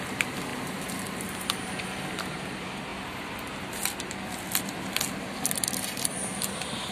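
Scattered sharp clicks and crackles of a handheld phone being moved and gripped, more of them about three and a half to five and a half seconds in, over a steady low hum inside the car cabin.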